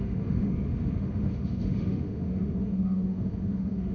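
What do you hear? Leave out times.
Bald eagles calling.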